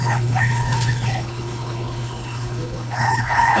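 A long, drawn-out animal call, faint, over a steady low hum.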